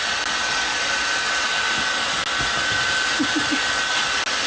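Steady whooshing machine noise with a faint high whine, like a small electric blower running; three short, low blips sound about three and a half seconds in.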